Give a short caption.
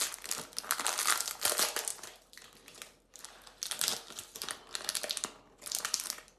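Thin plastic wrapper of a Bowl Fresh toilet bowl freshener crinkling as it is opened and pulled off the freshener block and its wire hanger. The crinkling comes in irregular rustles with a few short pauses.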